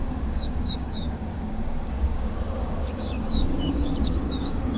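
A small bird chirping: three short falling chirps about half a second in, then a quicker, more varied run of chirps from about three seconds in, over a steady low rumble.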